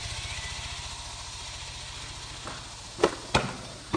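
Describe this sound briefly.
Asian elephants.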